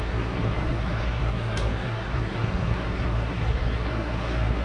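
Air conditioner running with a steady low hum and hiss, with one faint light click about two seconds in.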